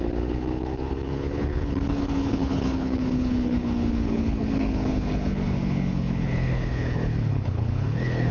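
Kawasaki motorcycle engine under way, heard from the rider's helmet. Its pitch rises briefly, then falls slowly as the bike slows, dips sharply around eight seconds in and climbs again as it accelerates, over low wind rumble on the microphone.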